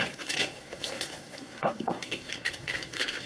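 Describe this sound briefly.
Meat being chopped with a blade on a wooden log.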